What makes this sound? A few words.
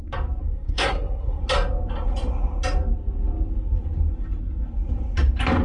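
door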